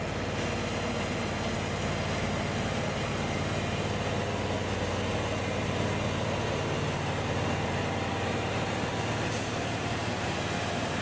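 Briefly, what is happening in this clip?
Diesel engine of a permanent-way track maintenance machine running steadily, under a constant hiss.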